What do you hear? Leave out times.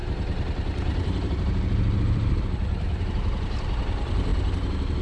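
Honda X-ADV 750's parallel-twin engine running steadily at cruising speed, with heavy wind rush on the helmet-mounted action-camera microphone.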